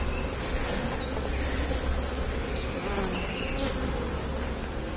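Honeybees buzzing faintly around an opened hive, under a steady high-pitched insect trill.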